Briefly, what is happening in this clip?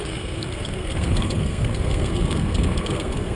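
Riding noise from a mountain bike on a dirt singletrack: a steady rumble of wind on the microphone and tyres on the trail, with the bike's rattling and a few sharp clicks.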